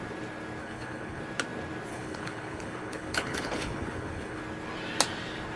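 A few faint clicks and taps as fingers handle a grey ribbon cable at a TV power board's plastic connector, the sharpest click about five seconds in, over a faint steady hum.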